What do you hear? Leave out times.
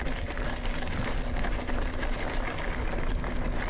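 Mountain bike rolling along a gravel and dirt single-track: a continuous crunch and rattle of the tyres and bike over the rough surface, full of small clicks.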